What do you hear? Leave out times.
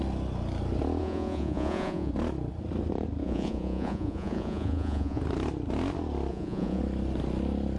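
Yamaha Raptor 700R quad's single-cylinder engine through an aftermarket Monster exhaust, running under throttle on a dirt trail, with the chassis clattering and knocking over bumps.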